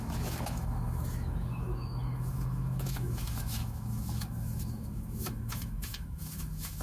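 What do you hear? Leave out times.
A deck of tarot cards being shuffled by hand.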